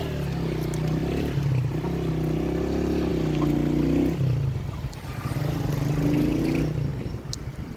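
A vehicle engine running in slow street traffic, its pitch rising and falling as it speeds up and eases off.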